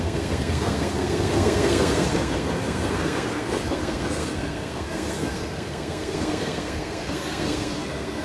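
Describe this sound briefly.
Freight cars of a CN freight train rolling past on jointed track: steel wheels on rail with a clickety-clack.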